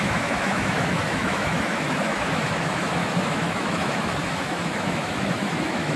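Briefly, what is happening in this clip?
Creek water rushing over rock ledges in small cascades, a steady, unbroken rush.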